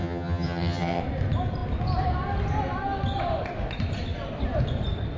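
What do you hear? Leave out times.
Basketball game in a large echoing gym: a ball bouncing on the hardwood court amid voices of players and spectators calling out.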